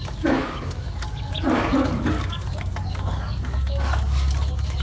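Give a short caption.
A brood of ducklings feeding in an aluminium basin: many small taps and scrapes of bills pecking feed off the metal.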